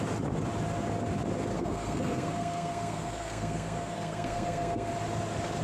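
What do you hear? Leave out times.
Wind buffeting the microphone and water rushing past the hull of a catamaran under way in choppy seas, over a steady low hum and a constant thin whine.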